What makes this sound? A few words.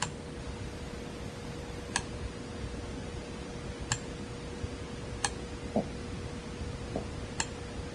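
click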